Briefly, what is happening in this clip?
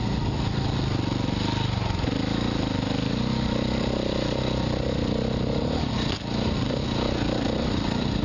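Dirt bike engine riding under load, its pitch rising and falling constantly as the throttle is worked on a trail, heard from the rider's helmet.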